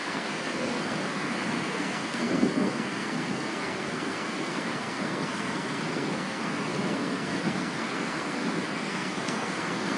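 Steady rain during a thunderstorm, with a low rumble of thunder swelling briefly about two and a half seconds in.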